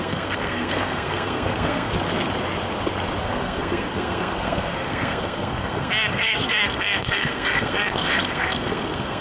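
Mallard quacking: a run of about ten quick quacks, about four a second, loudest at the start and fading toward the end, typical of a mallard hen's call. A steady hiss lies underneath.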